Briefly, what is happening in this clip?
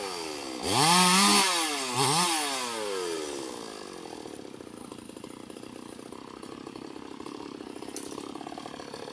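Chainsaw idling steadily.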